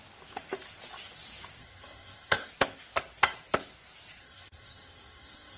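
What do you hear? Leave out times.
Plastic side cover of a Honda EX5 motorcycle being pressed and clipped back onto the frame.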